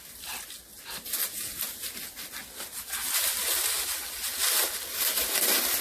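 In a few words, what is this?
footsteps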